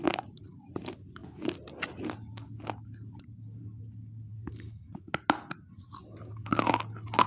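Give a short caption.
Close-up crunchy biting and chewing of a hard, chalky white mineral bar: dense, irregular crisp cracks and grinding crunches as pieces break off between the teeth, with a few louder snaps.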